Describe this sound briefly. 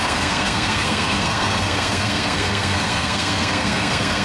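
Freight train's gondola cars rolling past close by: a loud, steady noise of steel wheels running on the rails.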